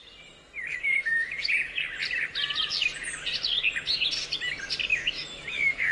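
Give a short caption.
Many small birds chirping and singing at once, a dense overlapping chorus of quick chirps and warbles.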